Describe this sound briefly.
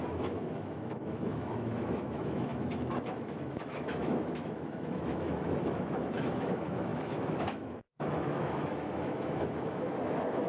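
Tram running on its rails: a steady rumble of wheels and running gear.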